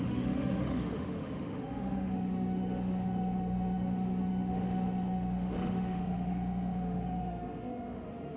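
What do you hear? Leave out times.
A MAN Lion's Classic city bus heard from inside the cabin. Its MAN E2876 CNG engine runs under a whine from the Voith DIWA 864.3 automatic gearbox.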